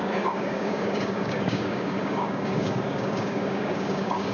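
Steady mechanical hum of O gauge model trains running, with a faint click about every two seconds.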